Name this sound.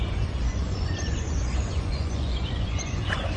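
songbirds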